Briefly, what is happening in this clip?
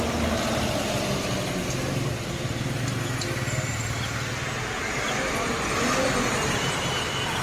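Road traffic passing on a main road, heard as a steady rumble of engines and tyres.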